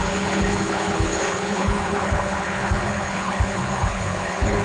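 DJI Mavic Pro quadcopter flying indoors: its propellers give a steady, loud multi-tone hum and whine, with irregular low thumps underneath.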